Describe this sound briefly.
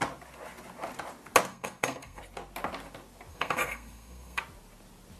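Plastic bottom case of a Toshiba laptop being pried off by hand: a run of irregular plastic clicks and snaps as its clips let go.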